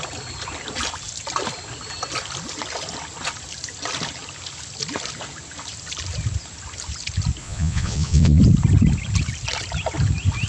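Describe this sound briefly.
A wooden paddle dipping and stroking through the water of a small wooden canoe, with short splashes and knocks.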